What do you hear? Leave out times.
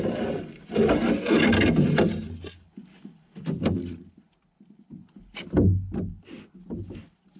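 A canoe being paddled: irregular swishing and splashing of paddle strokes in the water, with several sharp knocks on the hull.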